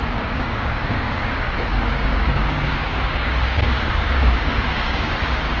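Steady outdoor city background noise: a continuous low, unsteady rumble under an even hiss, with no distinct events.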